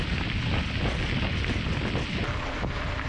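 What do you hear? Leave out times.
Wind buffeting an action camera's microphone on a mountain bike being ridden along a dirt road, a steady low rumble with tyre noise and a few sharp clicks.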